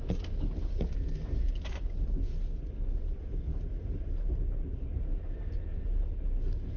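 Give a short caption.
Moving passenger train: a steady low rumble.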